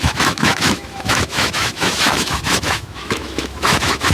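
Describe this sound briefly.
Hand work on a dirty shoe: a quick, irregular run of scraping and rubbing strokes against the leather and sole.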